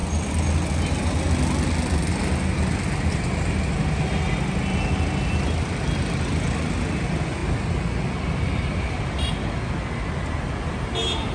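Steady rumble of city road traffic, with engines running. Short vehicle horn toots sound three times in the second half, the last one the loudest.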